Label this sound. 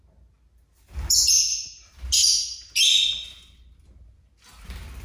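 lovebird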